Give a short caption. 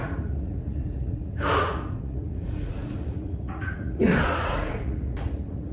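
A woman breathing hard from exertion during lunges.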